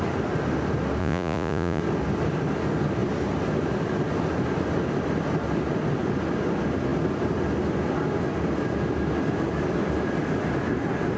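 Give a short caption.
R68 subway car heard from inside, running at speed along the track: a steady rumble of wheels on rail, with a faint steady high whine above it.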